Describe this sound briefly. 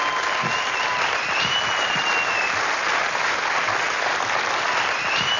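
Studio audience applauding, with a few long whistles over the clapping.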